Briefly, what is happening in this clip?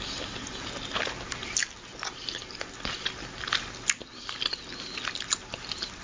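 Squeeze bottle of yellow mustard squeezed out over barbecue chicken drumsticks, close to the microphone.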